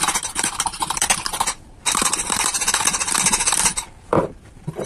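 Fork beating egg yolks in a small bowl: rapid clinks and scrapes of the tines against the bowl, in two runs with a short break about two seconds in. The beating stops about four seconds in, followed by a single knock.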